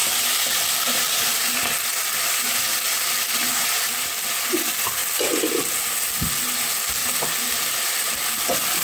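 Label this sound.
frying food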